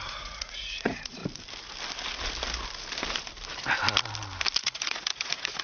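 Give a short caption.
Small, newly kindled fire crackling and popping as it catches in tinder and kindling, many sharp snaps throughout. A few brief wordless vocal sounds from the person tending it come in between.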